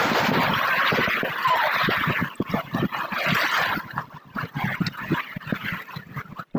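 Sea water washing and rushing, loud for about three seconds and then dying away, followed by scattered low knocks and bumps.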